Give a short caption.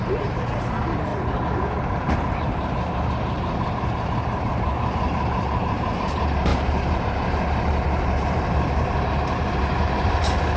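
A city transit bus running close by in street traffic.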